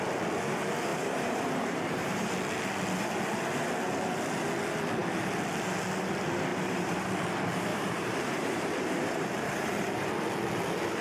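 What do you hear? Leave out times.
Several demolition derby cars' engines running and revving together, many pitches rising and falling over one another in a loud, steady din.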